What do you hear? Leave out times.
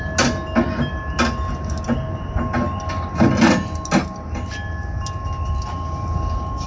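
Metal clanks and clinks as a wire wok-ring stand is set down into the ceramic grill, the metal ringing on after each hit.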